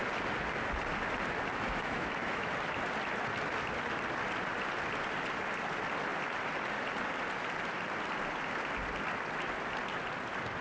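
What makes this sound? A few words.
applause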